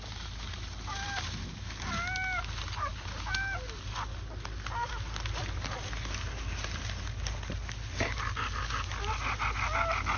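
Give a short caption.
Newborn German Shepherd puppies whimpering and squeaking in short, high, arched cries.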